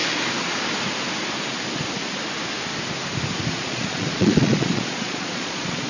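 Heavy rain pouring down steadily in strong wind. About four seconds in, a gust rumbles on the microphone.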